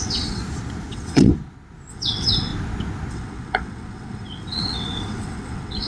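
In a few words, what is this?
car door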